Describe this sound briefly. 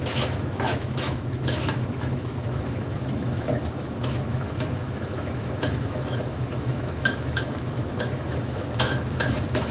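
A spatula stirring thick, simmering masala in a wok, with scattered clicks and scrapes of the spatula against the pan over a steady hiss.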